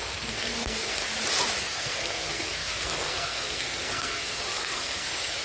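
Steady hiss of rain falling on forest foliage, with one sharp click about half a second in and a few faint ticks later.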